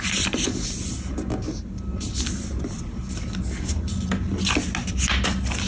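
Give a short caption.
Paper being folded and creased by hand: intermittent rustling and crinkling with short crackles.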